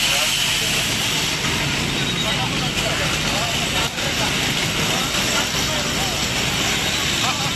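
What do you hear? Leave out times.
An engine running steadily, with indistinct voices of people talking over it.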